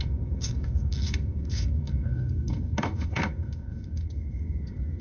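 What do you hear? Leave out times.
Ratchet with a 10 mm socket and the small metal bolt of a camshaft position sensor being worked by hand: irregular sharp metallic clicks and clinks over a steady low rumble.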